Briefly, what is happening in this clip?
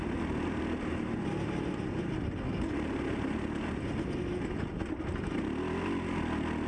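Kawasaki KLR650 single-cylinder four-stroke engine of a tube-frame buggy, heard on board while driving on a dirt track, its pitch rising and falling as the throttle is opened and eased off.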